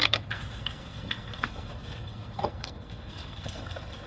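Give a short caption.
Scattered clicks and knocks of a plastic fluid jug and its pour spout being handled at the truck's filler.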